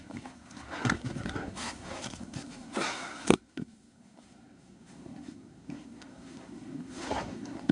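Footsteps crunching in snow, with rustling as logs are handled, and a few sharp knocks: one about three and a half seconds in and two close together near the end.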